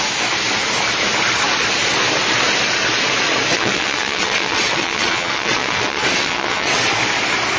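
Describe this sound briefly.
Chicken pieces deep-frying in a large aluminium pan of hot oil: a steady, even sizzle.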